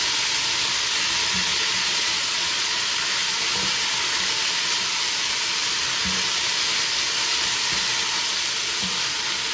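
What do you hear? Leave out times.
Broad beans and dill sizzling in a pot, a steady hiss, while a spoon stirs them together with rice, giving a few light knocks against the pot.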